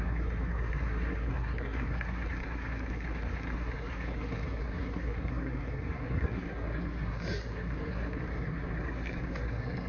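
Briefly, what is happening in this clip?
A steady low engine-like hum, even in pitch, over outdoor background noise.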